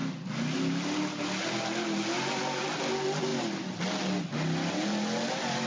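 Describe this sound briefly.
Rock bouncer buggy's engine revving hard under load as it climbs a steep muddy hill, its pitch rising and falling again and again as the throttle is worked.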